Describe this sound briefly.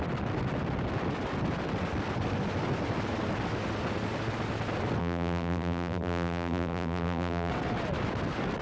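Wind rushing over the microphone on a towed trailer, with the diesel pickup's engine and road noise underneath.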